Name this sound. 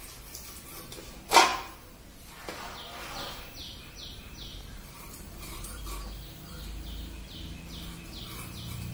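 bird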